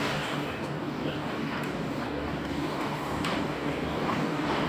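Water lapping and trickling around a small boat.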